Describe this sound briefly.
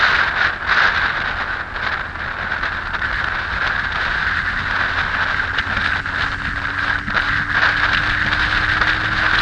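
Wind rushing over a camera mounted on a moving Honda X4 motorcycle.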